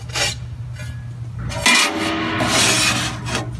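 Sheet metal scraping and rubbing as it slides across a shear's steel bed, under a steady low machine hum. About one and a half seconds in, a sharp clank starts a louder, grating scrape that lasts almost two seconds.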